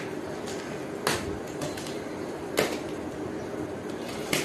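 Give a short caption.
Cardboard box being opened: a blade slitting packing tape and the flaps pulled apart, giving about seven sharp knocks and scrapes of cardboard over a steady low background hum.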